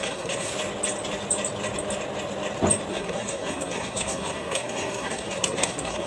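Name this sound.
cardboard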